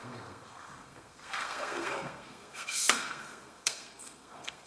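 Someone wading through water, sloshing and splashing, with a louder sharp splash about three seconds in and two short knocks near the end.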